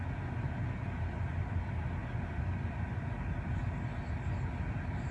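Sounder commuter train rolling slowly through a station: a steady low rumble.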